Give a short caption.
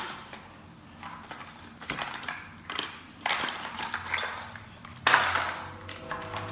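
Handcuff package being handled and pried at without coming open: a string of irregular clicks and rustles of the packaging.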